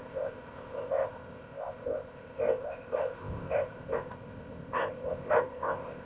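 A dog barking repeatedly in short, irregularly spaced barks, over a low steady hum.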